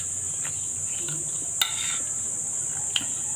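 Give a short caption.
Eating sounds: a metal spoon clicking and scraping against a bowl of rice and squid, with chewing, in short scattered clicks. A steady high-pitched buzz runs underneath.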